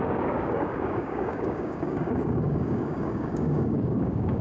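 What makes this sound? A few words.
thunder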